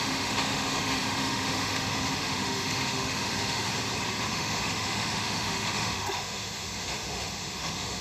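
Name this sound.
dump truck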